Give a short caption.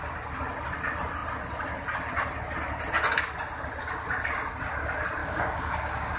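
Guru Hindustan groundnut-cum-multicrop thresher running steadily under load, its drum and blower making a continuous rush and rattle over the low drone of the tractor engine driving it.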